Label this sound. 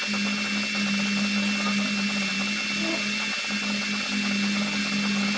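TIG welder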